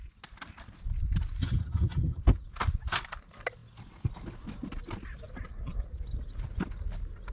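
Irregular knocks and clatter of tools and gear being handled and unloaded at an open van, over a low rumble of wind on the microphone; both are strongest from about a half to three seconds in.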